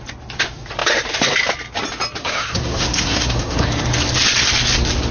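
Light clinks and knocks of metal cookware and utensils on a camp table, followed about three and a half seconds in by a stretch of crinkling from a small packet being handled and torn open.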